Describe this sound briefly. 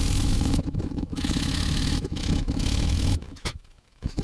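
Sanding sponge block rubbed along hardened polymer repair compound filler in a car's climate-control bezel, sanding the filler down flush with the bezel.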